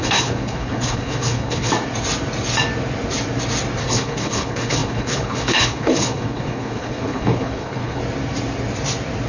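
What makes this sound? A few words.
vegetable peeler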